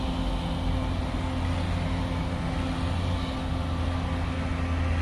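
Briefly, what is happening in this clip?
An engine running steadily at an unchanging speed, with road traffic noise.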